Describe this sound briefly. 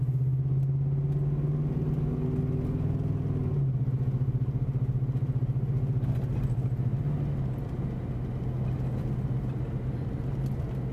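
Car engine and road noise heard from inside the cabin while driving slowly along a town street.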